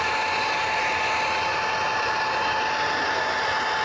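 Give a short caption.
HO scale model train running along the track, a steady rolling noise of wheels on rail with a constant high whine.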